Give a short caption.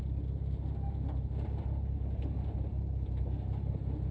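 1954 Dodge M37 Power Wagon's flathead straight-six engine running while the truck drives.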